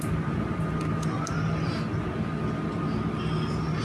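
A few light clicks of fingernails picking at the plastic tabs of a cardboard toy box, over a steady low hum.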